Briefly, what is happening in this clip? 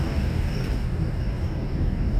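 Car driving slowly with a steady low rumble of engine and tyres.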